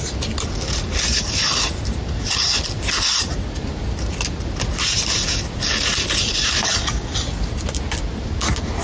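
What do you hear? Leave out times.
Paper rustling and rubbing as a stack of collage sheets, tickets and die-cut paper stickers is handled and leafed through, in short irregular strokes.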